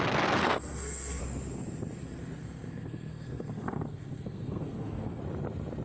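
Motorbike ride heard from the rider's seat. Heavy wind buffeting on the microphone cuts off about half a second in, leaving the engine running steadily under a lighter rush of wind.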